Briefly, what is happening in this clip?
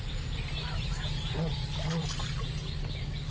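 Birds calling and chirping over a low, steady background hum.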